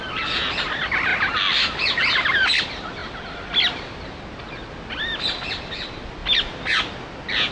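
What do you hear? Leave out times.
Birds chirping and calling: many short, high calls in quick overlapping runs, busier in some stretches than others.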